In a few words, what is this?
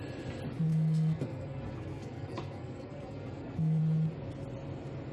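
buzz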